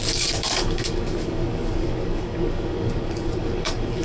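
Foil trading-card pack wrapper crinkling as it is torn open, loudest in the first second, followed by quieter handling of the cards and a single sharp click near the end.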